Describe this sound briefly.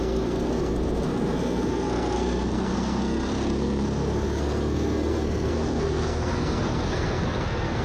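Go-kart engine running under racing load, its pitch rising and falling repeatedly as the throttle is opened and closed.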